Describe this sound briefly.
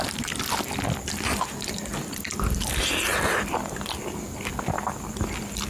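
Close-up chewing and crunching of a meal of rice, curry and stuffed okra (bharwa bhindi) eaten by hand, many small wet mouth clicks throughout.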